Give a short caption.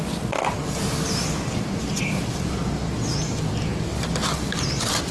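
Steady low outdoor background noise.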